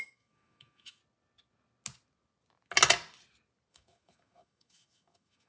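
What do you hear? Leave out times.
Scissors snipping baker's twine and handled on the craft mat, with a few separate short clicks and taps of paper-crafting work.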